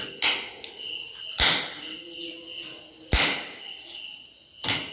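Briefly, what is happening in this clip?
Kitchen knives chopping through raw potato and striking a hard cutting board.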